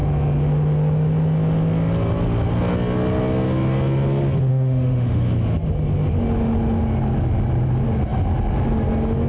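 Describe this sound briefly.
Audi R8 V10 plus's 5.2-litre V10 at racing speed, heard inside the cabin.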